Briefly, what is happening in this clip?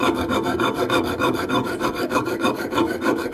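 A bare hacksaw blade, held by hand, sawing through steel rebar: rapid, steady back-and-forth rasping strokes.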